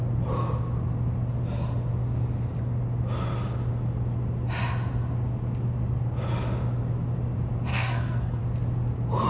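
A woman breathing hard with short, forceful breaths about every second and a half, in time with her reps under a barbell. A steady low hum runs underneath.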